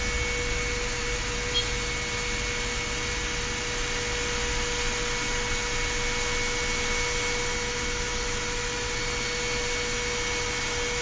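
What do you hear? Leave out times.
Kress 800 FME router spindle on an X-Carve CNC running with a steady whine while it carves with a 1/8-inch bit.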